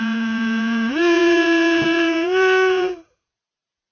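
A kazoo played with three held notes, each higher than the last, stopping about three seconds in.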